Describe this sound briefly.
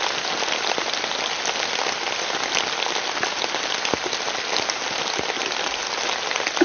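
Steady rain falling on a surface: an even hiss dotted with many separate drop ticks, and two louder drop hits close together late on.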